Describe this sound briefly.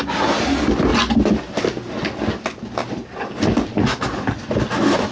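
A shipping package being opened by hand.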